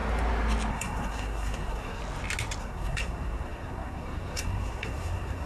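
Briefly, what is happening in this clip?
Plastic housing of an ARRIS SURFboard SB8200 cable modem clicking and tapping as it is handled in gloved hands.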